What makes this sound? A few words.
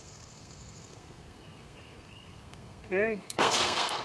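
gunshot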